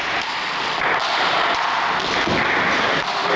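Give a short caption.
Table tennis rally: a celluloid-type ping-pong ball clicking off rubber-faced paddles and bouncing on the table, sharp irregular clicks over a steady background noise of the hall.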